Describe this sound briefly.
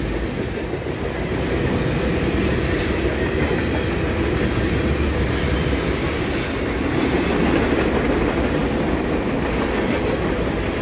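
Freight train of tank cars and covered hoppers rolling past close by: a steady rumble of wheels and clatter over the rail joints, with high-pitched wheel squeals coming and going several times.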